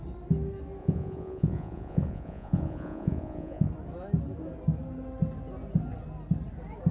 Court-St.-Étienne, Belgique - Fanfare
During the annual feast in Court-St-Etienne, the fanfare paces in the street.